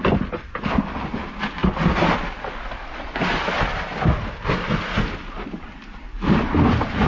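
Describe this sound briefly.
Boots crunching and scraping over loose broken rock on a narrow mine tunnel floor, with clothing rustling. The footfalls come irregularly, as scattered knocks among longer stretches of gritty scraping.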